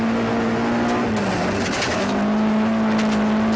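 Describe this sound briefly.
Ford Escort rally car's engine heard from inside the cabin at full effort on a gravel stage.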